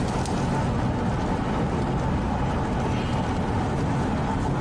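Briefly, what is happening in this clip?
A vehicle driving on a road in a storm, heard from inside the cabin.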